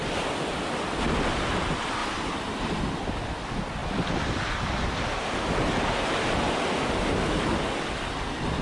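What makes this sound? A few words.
ocean waves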